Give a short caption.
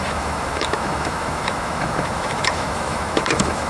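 Steady low hum of a rail yard, with irregular sharp clicks and ticks scattered through it.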